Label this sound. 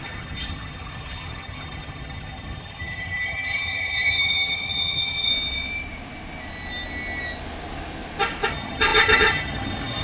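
truck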